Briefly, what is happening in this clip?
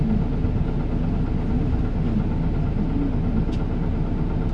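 Isuzu Erga Mio city bus's diesel engine running steadily, with no change in pitch.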